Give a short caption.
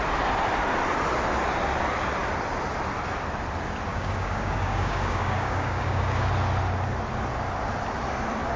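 Street traffic: a steady mix of car engines and tyre noise.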